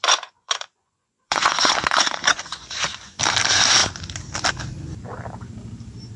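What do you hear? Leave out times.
Handling noise while restringing an acoustic guitar: rustling and crinkling with many scattered clicks.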